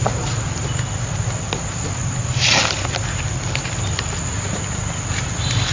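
Outdoor ambience: a steady high insect drone over a low hum, with scattered small clicks and a brief rustle about two and a half seconds in.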